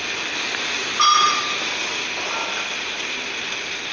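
The small robot's geared DC drive motors run with a steady, faint whine and hiss as it drives straight. A short beep comes about a second in.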